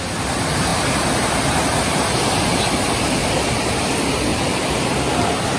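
Small waterfall cascading over a rock into a pool: a steady rush of water that swells in the first second and then holds.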